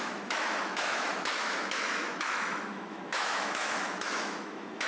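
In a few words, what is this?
knocking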